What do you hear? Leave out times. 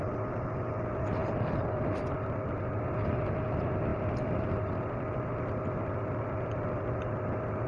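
Steady electric motor hum: a low drone with a fixed higher tone, unchanging throughout, with a few faint light clicks.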